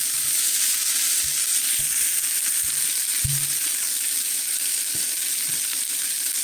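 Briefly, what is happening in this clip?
Pea shoots stir-frying in hot oil with garlic and ginger in a wok.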